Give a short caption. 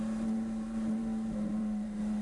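Ferrari 458 Challenge's 4.5-litre V8, heard from inside the cockpit, running at steady low revs in first gear.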